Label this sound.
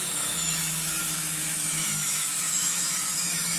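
table saw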